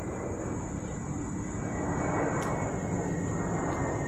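Twin-engine jet airliner passing overhead, its engines making a steady rumble with a slowly shifting hiss that grows a little louder.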